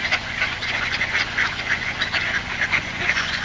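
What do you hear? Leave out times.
A duck bathes in shallow water with brief splashing.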